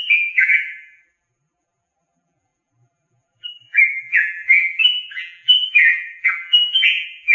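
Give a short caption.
Yellow-vented bulbul singing vigorously: three long runs of quick, bubbly, warbling notes separated by short pauses.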